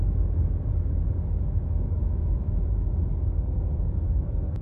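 Steady low rumble of road and engine noise inside a car cruising at motorway speed, with a brief click near the end.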